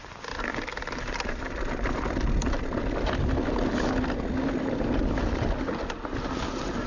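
Mountain bike riding a trail: tyre rumble and bike rattle with scattered sharp clicks, picking up after the first half-second.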